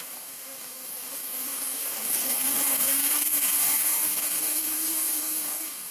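Child's battery-powered electric mini dirt bike humming past, its motor note rising slightly as it grows louder close by about halfway through, then fading as it rides away. The battery is running low.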